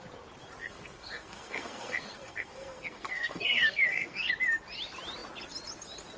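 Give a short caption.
Small birds chirping, with short repeated calls and trills that come in bouts with gaps, over a soft background hiss.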